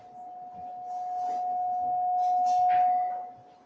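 A single steady mid-pitched ringing tone that swells over about three seconds and then fades away.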